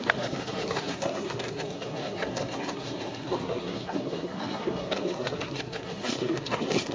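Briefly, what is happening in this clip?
Outdoor ambience of several people talking indistinctly, with birds calling in the background.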